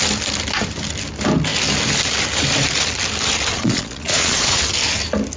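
Thin clear plastic bag crinkling and rustling in swells as it is pulled off a stainless-steel electric kettle, with a few sharp clicks along the way.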